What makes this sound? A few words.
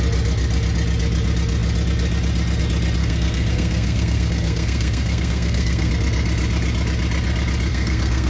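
car engine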